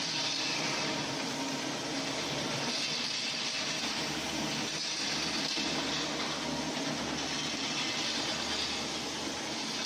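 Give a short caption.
Electric terrazzo floor grinding machine running steadily, its abrasive stones grinding a wet terrazzo floor: a low motor hum under a loud, even grinding hiss.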